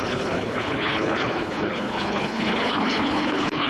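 Sukhoi Su-26's nine-cylinder radial engine and propeller running in flight during aerobatics, the engine note rising about halfway through.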